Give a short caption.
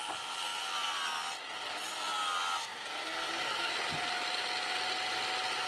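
Handheld angle grinder with a flap disc grinding a forged steel knife blade.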